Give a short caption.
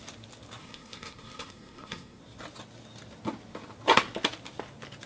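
2018 Panini Select football card packs and their cardboard boxes being handled and unpacked: crinkling and rustling of the pack wrappers with scattered taps and knocks.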